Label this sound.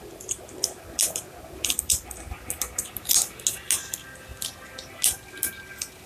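toy figure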